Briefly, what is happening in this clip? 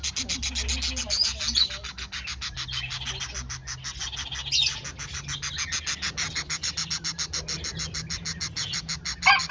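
A red-crowned parakeet (kākāriki) chattering: a rapid, even run of sharp high notes with a couple of brief breaks.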